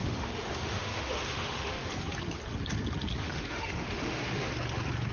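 Wind on the microphone over small waves washing at the shoreline of a sandy beach, a steady noisy wash with a few faint clicks; a low rumble swells near the end.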